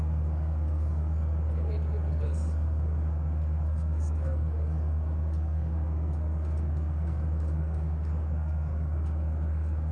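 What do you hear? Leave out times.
Airliner cabin noise in flight: a loud, steady low rumble of the jet engines and airflow, stepping abruptly in level a few times.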